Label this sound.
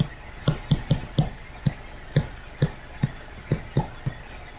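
stylus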